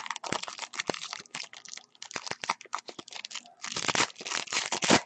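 Foil trading-card pack wrapper being torn open and crinkled by hand: a run of crackling rips and rustles, with a second loud burst of tearing about three and a half seconds in.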